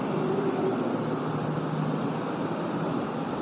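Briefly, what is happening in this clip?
Steady background noise, an even low hum with hiss that holds at one level, with a few faint light clicks.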